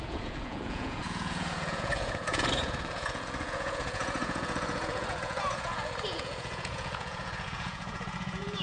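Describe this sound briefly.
A go-kart's engine running steadily while the kart is driven, with wind noise on the microphone and children's voices over it.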